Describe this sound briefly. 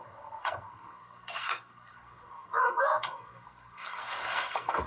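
An animal calling in short, loud cries, about a dozen at irregular intervals, with light clinks of a spatula against the cooking pan.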